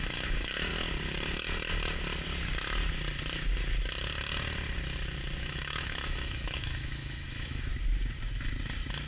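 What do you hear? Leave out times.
ATV engines running.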